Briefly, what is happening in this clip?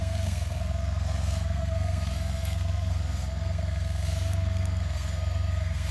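A 2016 Can-Am Spyder F3-T's three-cylinder engine idling steadily, with dry fallen leaves crunching and rustling underfoot.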